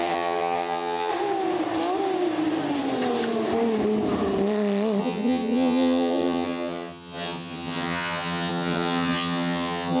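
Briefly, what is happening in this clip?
Porsche 911 GT3 rally car's flat-six engine at full stage pace, revving high and dropping again and again as it brakes, shifts down and accelerates through tight bends. The pitch swoops down and back up several times.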